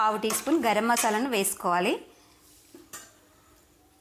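Metal spoon stirring a thick yogurt and spice mixture in a nonstick pan, with light scrapes and a few short clinks against the pan. A woman talks over the first half; the clinks stand out in the quieter second half.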